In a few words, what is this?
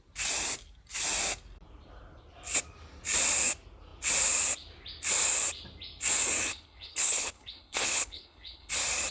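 paint sprayer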